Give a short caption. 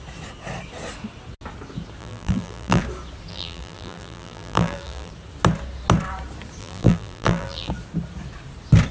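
Cleaver chopping raw chicken pieces on a thick round wooden chopping board.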